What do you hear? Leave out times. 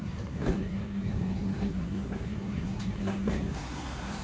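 Steady rushing cabin noise inside a Boeing 737-9 MAX airliner.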